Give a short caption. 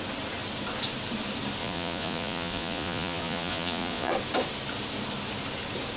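Steady hiss of food frying.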